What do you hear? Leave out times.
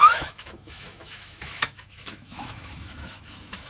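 Large sheets of waterslide decal paper being handled and turned over: scattered rustles and crinkles of stiff paper.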